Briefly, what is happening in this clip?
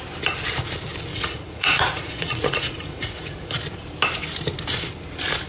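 Dishes and cutlery clinking and tapping while food is handled, in scattered knocks.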